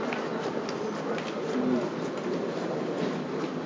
Soundscapes > Urban
Busy train station ambience 02
Stereo recording of a crowded train station with people talking, footsteps, announcements, and passing trains. Constant background activity.